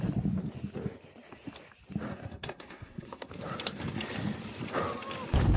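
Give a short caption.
Mountain bike riding a rough trail: knocks and rattles from the bike over bumps, with tyre and wind noise.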